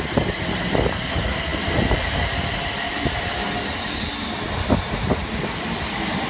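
London Northwestern Railway Class 350 electric multiple unit running past and away along the platform: a steady rumble with a faint high whine and a few sharp wheel clicks. Wind buffets the microphone.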